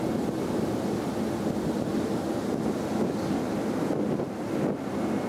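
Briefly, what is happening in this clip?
Wind buffeting the microphone on the open deck of a passenger ferry under way, over a steady rush of water and ship noise, with a faint steady high whine.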